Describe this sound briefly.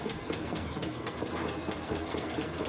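Wire whisk beating pastry cream in a stainless steel saucepan as it cooks, the wires clinking rapidly and irregularly against the pan, over a steady low hum.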